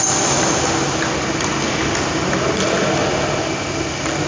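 Table tennis rally: a few sharp clicks of the celluloid ball off bats and table, about a second apart, over a steady hum of a pedestal fan in a large hall.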